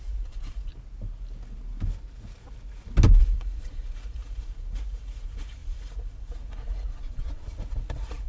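A car's glove box lid shut with a single heavy thump about three seconds in, after a lighter knock, among soft handling sounds of paper napkins and food packaging.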